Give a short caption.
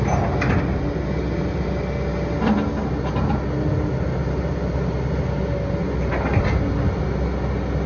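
XCMG XE160SL amphibious excavator running on its steel pontoon tracks: the diesel engine runs steadily under the clanking of the track chains.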